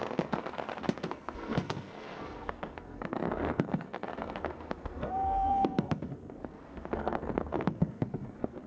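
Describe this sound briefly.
Aerial fireworks shells bursting overhead in a steady barrage of bangs and crackles.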